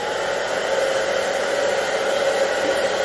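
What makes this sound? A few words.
hair dryer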